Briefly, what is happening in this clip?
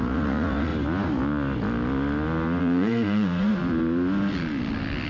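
Dirt bike engine heard from on board while riding a motocross track, the revs climbing and dropping again and again as the rider accelerates, shifts and rolls off the throttle.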